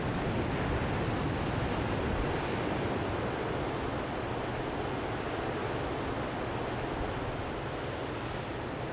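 Ocean surf washing steadily onto the beach, mixed with wind.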